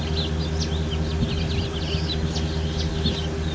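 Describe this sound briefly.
A vehicle engine idling steadily, a constant low hum, with small birds chirping over it.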